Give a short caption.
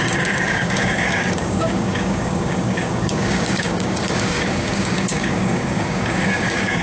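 Model trains running on a layout: a steady whir of small locomotive motors and wheels on the track.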